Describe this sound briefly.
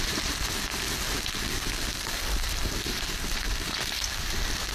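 Food sizzling on a hot stone slab over a wood fire: a steady crackling hiss with many small pops.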